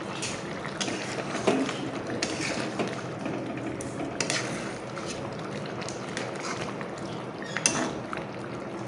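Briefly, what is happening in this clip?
Fish curry bubbling softly in a metal kadhai, with a spatula scraping and clicking against the pan a few times as it is stirred.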